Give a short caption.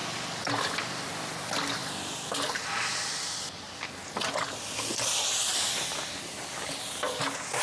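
Whole chickens dropped one after another into a large pot of hot oil with green chillies, each landing with a wet slap and splash: about nine separate hits.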